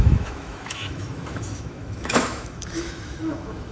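Hotel room door being unlocked with an RFID wristband and pushed open. A low handling thump comes at the start, then a sharp click from the lock or latch a little past halfway.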